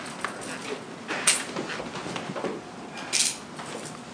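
Metal handcuffs ratcheting shut on a person's wrists: a few short metallic clicks, with two louder ratcheting bursts about one and a half seconds in and about three and a half seconds in.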